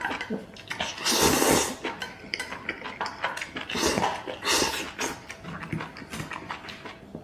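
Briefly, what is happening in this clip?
Noodles slurped in loud noisy bursts, several times, with chopsticks clicking against a stainless steel bowl in between. In the quieter middle stretch a faint steady tone sounds under the clicks.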